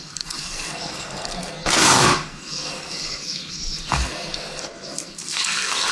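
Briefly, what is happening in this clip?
Lime mortar of quicklime, water and sand being hand-mixed with a trowel and shovel on a board: irregular scraping and slapping strokes through the wet, gritty mix.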